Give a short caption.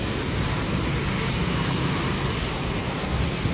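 Steady city street noise: road traffic rumbling along, with wind buffeting the microphone.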